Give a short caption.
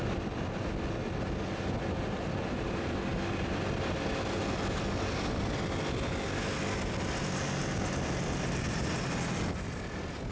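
Steady wind rushing over the microphone of a handheld camera on a moving motorcycle, with engine and road noise underneath.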